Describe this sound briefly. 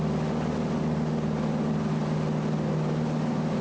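A boat engine running steadily, a constant low hum with a few unchanging tones.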